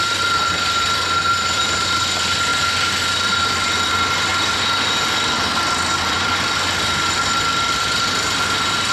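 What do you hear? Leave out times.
Komatsu PC228US LC excavator working as it digs rubble: its diesel engine and hydraulics run under load at a steady level, with a steady high-pitched whine over the engine noise.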